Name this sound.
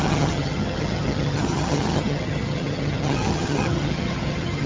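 train horn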